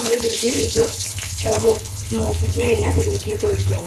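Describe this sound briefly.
Hot oil sizzling in a kadai as dried red chillies are dropped into a tempering of curry leaves: a loud hiss that starts suddenly and slowly dies down.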